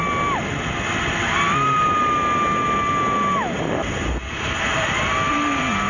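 Wind rushing over the camera microphone during a fast zipline ride, with riders letting out long held yells, three of them, each dropping off sharply at the end.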